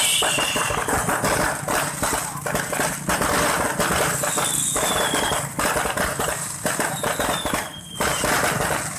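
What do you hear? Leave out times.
Fireworks display: a dense, continuous barrage of crackling bangs and aerial shell bursts, with short falling whistles now and then.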